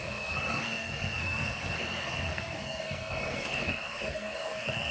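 Electric hand mixer running, its beaters creaming softened cream cheese with sugar and flour in a bowl: a steady motor whine that rises slightly in pitch near the end.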